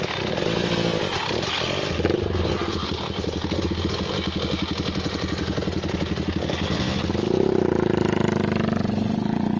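Dirt bike engine running close by, loud and steady, picking up a little about seven and a half seconds in.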